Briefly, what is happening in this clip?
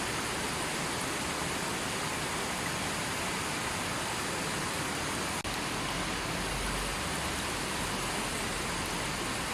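River water rushing over and around boulders, a steady, unbroken rush.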